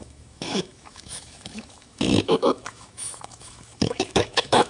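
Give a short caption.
French bulldog chewing and tearing at flower petals and stems: irregular crunching bites.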